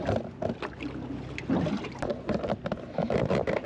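Handling sounds on a small fishing boat: scattered, irregular knocks and taps, with one sharp click about halfway, over a low steady hum.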